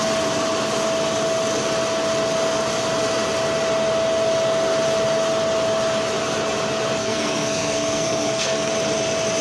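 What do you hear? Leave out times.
A cupola furnace's air blower runs with a steady rushing noise and a constant whine.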